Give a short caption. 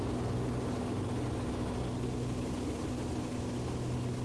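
Light propeller aircraft's engine and propeller droning steadily in cruise, heard from inside the cockpit, with a constant low hum and rushing air noise.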